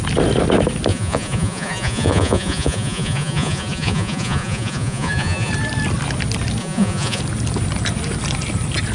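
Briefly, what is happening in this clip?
A crowd of cats eating cooked rice off a wooden board: many small scattered chewing and licking clicks over a steady low rumble.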